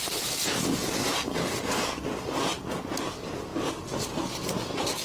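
Gloved hands scraping and crunching thick frost in a chest freezer: an irregular run of soft scrapes and crunches with a few sharper crackles.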